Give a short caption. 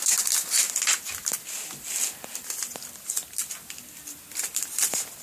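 Origami paper rustling and crinkling in irregular bursts as it is folded and creased by hand.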